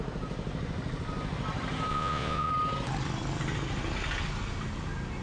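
Street traffic: a motor vehicle engine running close by, with a high steady beep that comes in short pieces and holds for about a second near the middle.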